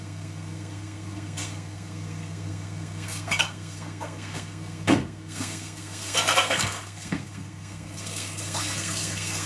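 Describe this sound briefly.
Kitchen clatter.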